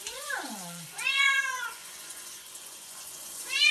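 Domestic cat meowing three times while being rinsed under a handheld shower, protesting the water; the first call slides steeply down in pitch. The shower spray hisses steadily underneath.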